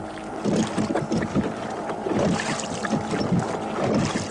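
A small rowboat on open water: repeated splashes and knocks, about once a second, as it is paddled, with wind on the microphone.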